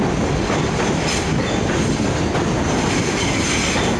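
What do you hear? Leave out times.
R46 subway train running on an elevated steel structure, rounding a curve and pulling into the station, its wheels clattering over the rail joints with a steady loud rumble.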